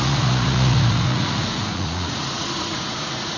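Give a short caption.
Street traffic.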